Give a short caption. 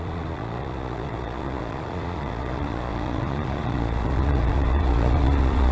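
Diesel railcar of the Mizushima Rinkai Railway's MRT300 series pulling away from the platform, its diesel engine running harder as it accelerates.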